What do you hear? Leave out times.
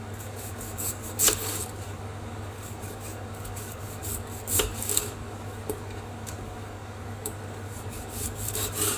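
Serrated knife sawing through a raw potato and knocking on a wooden cutting board.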